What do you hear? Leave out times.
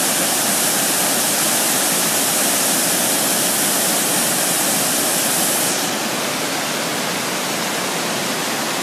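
Waterfall pouring into its pool, a steady rush of falling water.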